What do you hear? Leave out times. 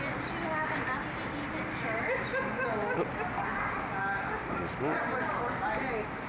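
Supermarket ambience: indistinct voices of other shoppers over a steady background noise, with scattered clicks and rattles.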